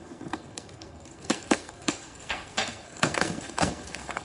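Gift packaging being handled and torn open: irregular crackling and a run of sharp snaps, starting about one and a half seconds in.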